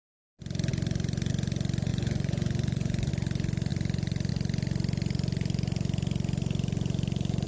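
Small boat motor running steadily at cruising speed, a fast even chugging drone, cut by a brief silent gap just after the start and another at the very end.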